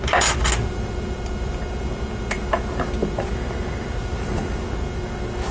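Allen key clinking as it starts screws into a wooden ham stand: one sharp metallic clink a little under half a second in, then a few faint light clicks.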